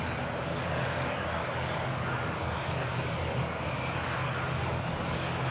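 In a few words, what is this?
jet engine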